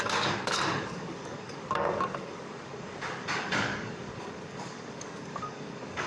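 Irregular sharp knocks and clinks of woodworking hand tools on a wooden workbench, a cluster in the first second, more about two and four seconds in and one at the end, over steady workshop background noise.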